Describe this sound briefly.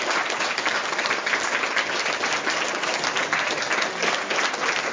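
A small group of people applauding, a steady patter of hand claps.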